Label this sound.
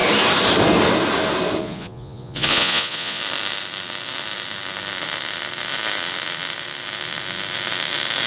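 sheet metal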